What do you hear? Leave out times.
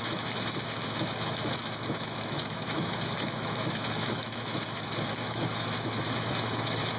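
Heavy rain pattering steadily on a car, heard from inside the cabin, over a low hum from the moving car.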